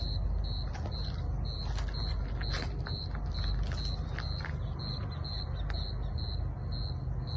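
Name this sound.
cricket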